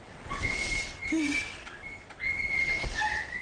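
Bedding rustling as a woman stretches and sits up in bed, with a short low hum from her partway through. A thin, high whistle-like tone keeps sounding and breaking off.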